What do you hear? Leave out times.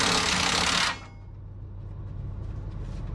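A few metal clanks.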